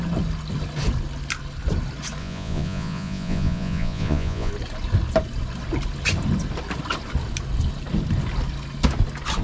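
Water lapping against a fishing boat's hull, with a low steady hum, wind on the microphone and scattered sharp clicks and knocks. The sound cuts out briefly near the end.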